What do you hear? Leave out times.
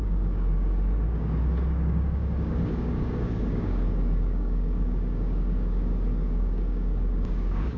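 1994 Dodge Ram's 5.9-litre Cummins turbo-diesel inline-six running, heard from inside the cab.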